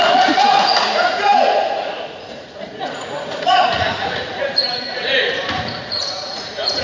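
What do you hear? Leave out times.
Basketball game in a gym: a ball bouncing on the hardwood court and sneakers squeaking, among shouting voices and crowd chatter, all echoing in the large hall.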